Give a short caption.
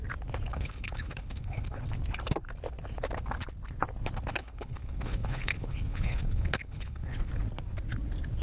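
Close-miked chewing and biting of juicy fresh fruit such as green grapes: many short wet crunches and mouth clicks throughout, over a steady low hum.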